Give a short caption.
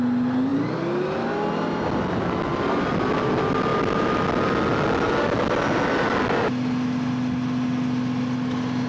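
Armoured personnel carrier's engine running at a steady note.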